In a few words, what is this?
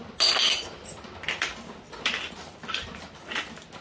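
pepper grinder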